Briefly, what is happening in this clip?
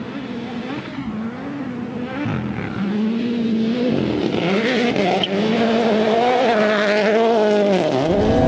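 Toyota GR Yaris Rally1 car's turbocharged engine revving hard, its pitch climbing and dropping again and again through gear changes and lifts.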